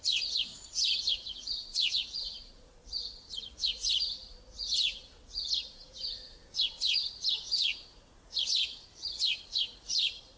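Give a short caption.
Bird chirping.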